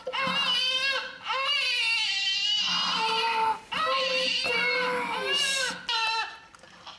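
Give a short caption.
Newborn baby crying: a string of long, high-pitched wailing cries that waver up and down, with short breaths between them.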